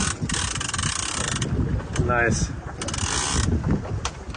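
Fishing reel ratcheting in two bursts of rapid clicking, one over a second long and a shorter one later, as line runs on the reel.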